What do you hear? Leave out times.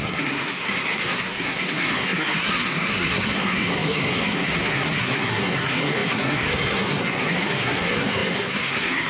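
A freight train of four diesel-electric locomotives passing at speed.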